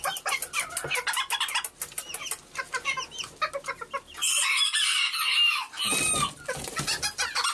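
Roosters clucking in a run of short, sharp calls, with one longer, louder crow about four and a half seconds in that lasts a second and a half.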